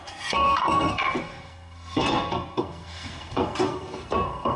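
New steel brake disc clinking and ringing as it is pushed and knocked onto the wheel hub: a series of separate metallic knocks, each with a short ring, the loudest a little over two seconds in.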